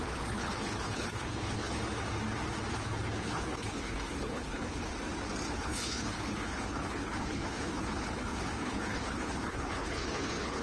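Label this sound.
factory machinery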